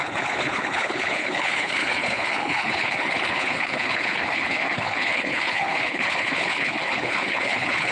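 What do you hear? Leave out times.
Steady noise of an irrigation water pump running, with water gushing out of its outlet pipe into a field channel.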